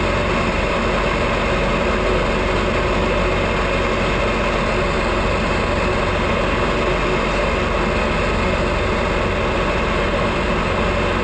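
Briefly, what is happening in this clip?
Mooney M20J's four-cylinder Lycoming IO-360 heard from inside the cockpit, a steady drone with the throttle closed to idle for a simulated engine-failure glide approach.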